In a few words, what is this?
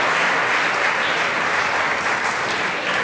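applause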